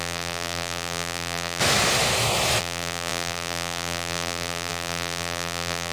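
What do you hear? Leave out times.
Waterfall: water plunging over rock ledges into a pool, a steady, even rush.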